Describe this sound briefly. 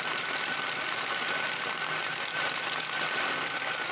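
Banknote counting machine running, its rollers pulling a stack of paper notes through one by one with a fast, continuous fluttering rattle over a steady thin motor whine.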